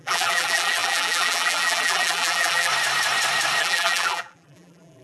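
Qualimate mini electric sewing machine running and stitching through cloth, its small motor and needle going at a fast even rhythm. It starts just after the beginning and stops suddenly after about four seconds as the foot pedal is released.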